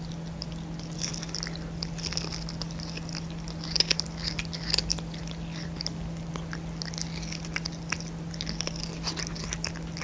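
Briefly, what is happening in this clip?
A Devon Rex cat chewing raw meat, with rapid wet smacking and crunching clicks and lip-licking.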